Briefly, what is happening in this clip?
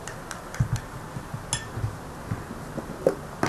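Metal spoon clinking and scraping against a ceramic bowl while stirring oil and ground red spice.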